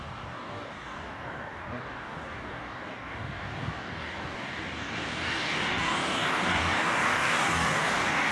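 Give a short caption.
Cars driving on a wet test track: a steady road-traffic rumble.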